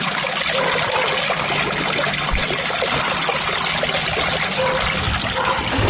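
Water pouring from a pipe into a small garden pond, a steady trickle and splash. A few soft low bumps come partway through and near the end.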